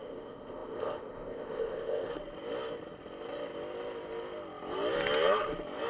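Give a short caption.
Dirt bike engine revving up and down with the throttle as the bike rides a bumpy dirt trail.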